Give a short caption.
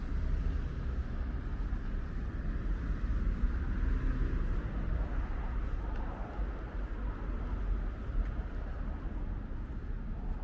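Street ambience: road traffic running steadily, with a strong, fluttering low rumble underneath.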